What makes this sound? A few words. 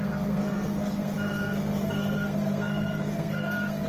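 harvester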